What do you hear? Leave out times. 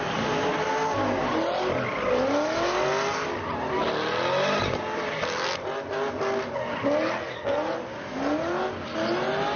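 A Cadillac sedan doing donuts and burnouts.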